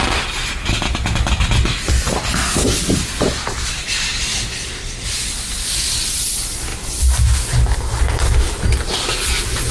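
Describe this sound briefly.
Glossy pages of a large hardcover book being turned one after another close to the microphone: paper rustling and crackling, with a few soft low thumps as pages settle and hands press on the book.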